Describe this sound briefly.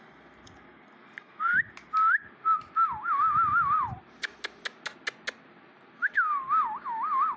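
Whistling in several clear phrases that warble and glide around one high pitch.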